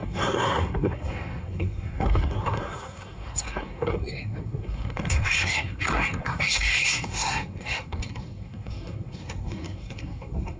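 Microscope stand parts handled by hand: small clicks and knocks of the holder and fittings with scraping and rubbing as the holder is fitted onto the aluminium pole, the rubbing loudest about five to seven seconds in.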